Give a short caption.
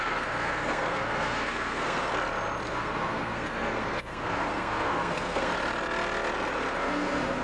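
Small gasoline engine of a hydraulic rescue tool power unit running steadily.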